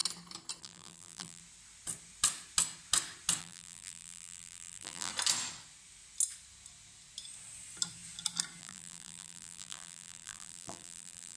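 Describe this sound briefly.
Steel hand tools clicking and clanking against a motorcycle's magneto flywheel as a flywheel puller is threaded into it and an adjustable wrench is set on it: many separate metallic clicks and knocks.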